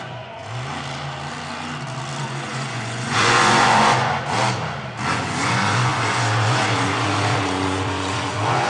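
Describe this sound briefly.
Equalizer monster truck's supercharged V8 engine revving hard through a freestyle run, its pitch rising and falling with the throttle.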